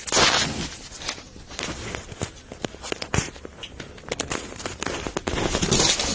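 A string of irregular crunches and clicks, as of footsteps and scuffing on loose, gravelly laterite soil. The loudest comes about half a second in.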